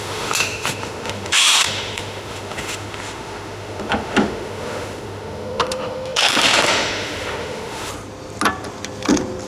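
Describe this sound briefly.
A cordless power tool run in short bursts, several times, to tighten the bolts of a new front lower control arm, with clicks and clanks of tools on the metal between bursts.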